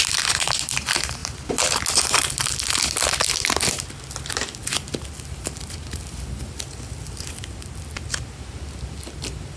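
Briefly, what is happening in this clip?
Plastic slime containers and their packaging being handled and opened, crinkling and crackling in bursts of sharp clicks, with a tearing sound.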